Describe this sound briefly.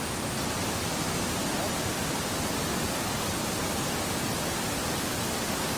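Floodwater of the Piracicaba River rushing over rapids after heavy rain.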